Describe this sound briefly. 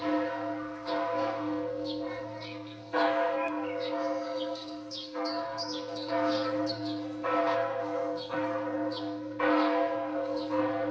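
The Lullusglocke, the 11th-century bronze bell in the Katharinenturm, is swinging and ringing.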